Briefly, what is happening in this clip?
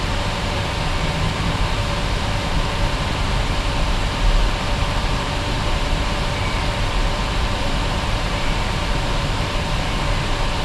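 Steady mechanical hum with an even hiss and a few faint steady tones, like a fan or air conditioning running, with no distinct knocks or clicks.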